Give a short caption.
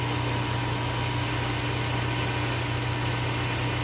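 Airbrush spraying red Createx paint onto a small diecast van body: a steady, continuous hiss of atomising air and paint, over a steady low hum.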